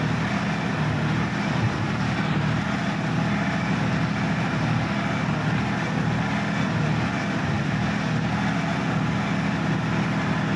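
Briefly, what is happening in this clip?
Sonalika DI-50 RX tractor's diesel engine running steadily as the tractor drives, heard from the driver's seat.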